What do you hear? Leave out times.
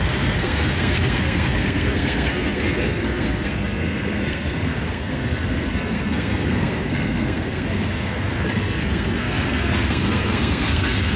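Freight train's tank cars and refrigerated boxcars rolling past close by: a loud, steady noise of steel wheels running on the rails, deepest in the low end and swelling slightly now and then.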